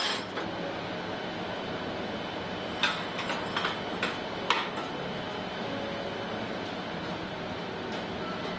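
Aluminium steering wheel being handled and fitted onto a go-kart steering column, making metal knocks and clinks. There is one sharp knock at the start and a few lighter clinks about two and a half to four and a half seconds in, over a steady background noise.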